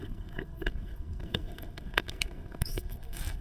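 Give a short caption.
Sipping a drink through a metal straw right at a clip-on microphone: small wet mouth and lip clicks and sucking sounds.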